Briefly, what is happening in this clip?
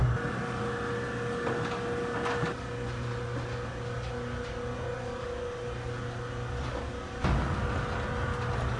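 Electric roller shutter door closing.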